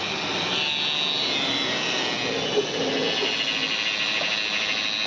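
Electric rotary car polisher running with a steady high whine, its buffing pad spinning against the painted bonnet.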